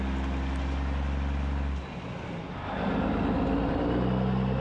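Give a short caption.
Semi truck's diesel engine pulling a fully loaded flatbed trailer away from a stop, working up through the gears.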